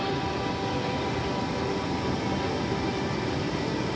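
Mountain stream rushing over boulders in a small whitewater cascade: a steady, even wash of water noise.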